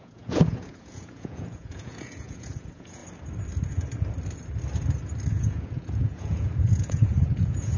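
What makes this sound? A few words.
bicycle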